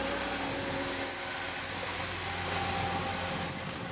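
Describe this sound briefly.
Two-car diesel railcar passing.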